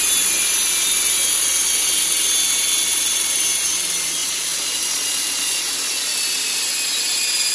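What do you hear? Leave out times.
Radio-controlled helicopter spooling up on the ground.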